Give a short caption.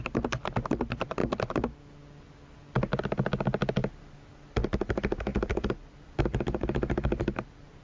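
Typing on a Womier K87 mechanical keyboard with Gateron Yellow linear switches.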